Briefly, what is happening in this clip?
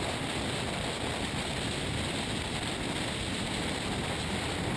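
Race car running at speed on a circuit, heard from a camera mounted on its outside bodywork: a steady, loud rush of wind over the microphone with the engine running underneath.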